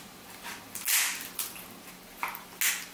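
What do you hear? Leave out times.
Several sharp cracks and snaps of a king crab leg's hard shell being broken open, irregularly spaced.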